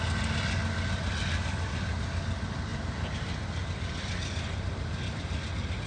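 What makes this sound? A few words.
freight train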